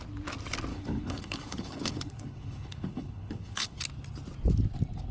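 Rustling and light clicks of food wrappers and a plastic bottle being handled, over a low rumble, with one heavy thump a little before four and a half seconds in.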